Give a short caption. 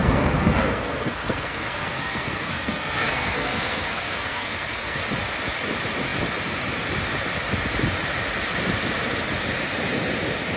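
Ocean surf: waves breaking and foam washing up the sand in a continuous rush, with wind buffeting the microphone.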